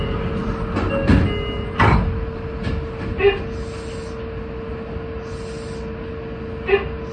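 Meitetsu 2200 series electric train standing at a platform, heard from the driver's cab: a steady electrical hum from the train's equipment, with two sharp knocks early on and a few short blips later.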